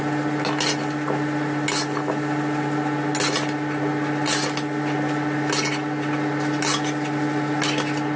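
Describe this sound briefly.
A stainless steel spoon clinking and scraping against a granite-coated pot as food is stirred, in quick irregular clicks and knocks.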